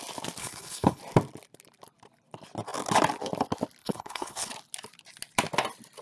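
Plastic shrink-wrap being torn and crumpled off a sealed Bowman Chrome HTA baseball card box, then the cardboard box opened and its foil-wrapped pack pulled out, with irregular crinkling and rustling and a few sharp taps.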